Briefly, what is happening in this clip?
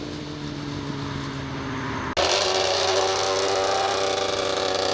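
Motorcycle engines, one bike after another, leaning through a tight bend and accelerating out of it, the engine note sinking and rising with the throttle.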